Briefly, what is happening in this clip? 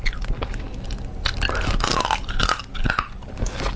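Close-miked chewing and crunching of cooked crab and shellfish legs, the thin shells cracking between the teeth.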